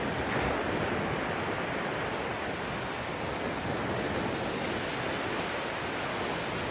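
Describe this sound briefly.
Sea surf breaking on a sandy beach, a steady rushing that swells and eases.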